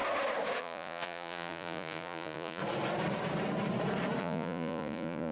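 F-16 Fighting Falcon's jet engine heard loud as the fighter passes, its pitch falling in the first second, then a rough, crackling jet noise that thickens in the low end.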